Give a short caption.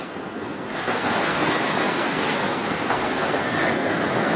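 Ocean surf breaking on the beach.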